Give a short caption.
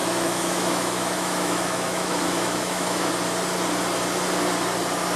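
Wood-Mizer LT40 hydraulic bandsaw mill running steadily, its band blade sawing through a monkey puzzle log to take off a slab.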